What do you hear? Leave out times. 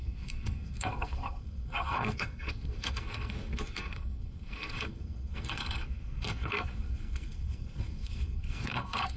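Metal belt buckle clinking and leather being handled on a workbench.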